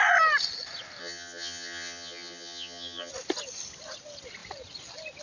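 A rooster's crow ending about half a second in. After it come faint short calls, repeated about three times a second, and a few faint clicks.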